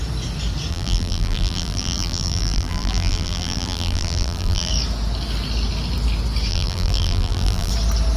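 Small birds chirping in short, broken calls over a steady high insect buzz, with a low rumble underneath.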